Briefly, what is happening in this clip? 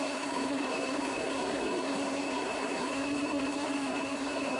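Hand-held electric polisher running steadily with a diamond pad on a marble floor, giving a steady whine made of several held tones.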